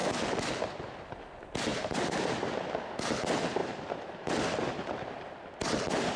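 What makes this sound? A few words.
firework battery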